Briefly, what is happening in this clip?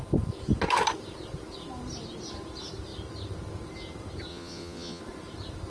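Toy blocks clattering into a plastic bucket.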